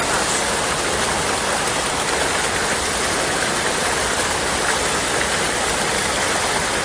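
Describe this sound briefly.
Steady rushing of water pouring from a mill's wooden chute onto rocks and into the stream below.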